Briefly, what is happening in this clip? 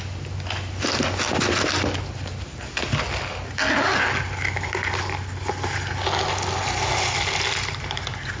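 Hands handling feathers and plastic zip pouches over a tray of slime: scattered bouts of rustling, crinkling and scraping.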